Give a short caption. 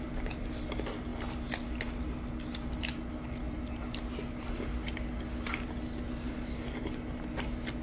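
Close-miked chewing and biting of deep-dish supreme pizza: wet mouth sounds and scattered small clicks.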